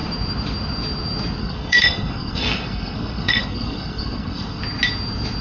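A few light clinks with a brief ring as a blind cord's wooden pull, batted by a cat, knocks against the window glass and sill; the loudest is a quick double knock about one and a half seconds in. A faint steady high whine runs underneath.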